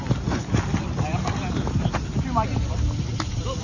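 Quick, irregular footfalls and scuffs of players running on artificial turf, over a steady low wind rumble on the microphone.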